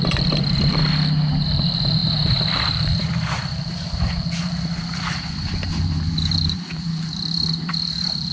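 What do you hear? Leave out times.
Insects trilling in a steady high-pitched chorus that breaks off briefly now and then, over a low steady hum, with a few faint knocks.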